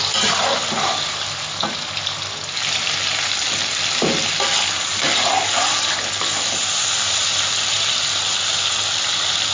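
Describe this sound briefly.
Ground spice paste sizzling steadily as it fries in oil in an aluminium wok.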